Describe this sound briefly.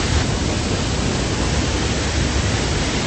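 Punch Bowl Falls on Eagle Creek pouring into its pool: a loud, steady rush of falling water.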